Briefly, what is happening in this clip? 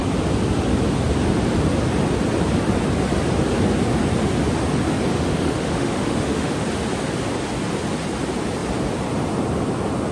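Ocean surf breaking and washing up a sandy beach.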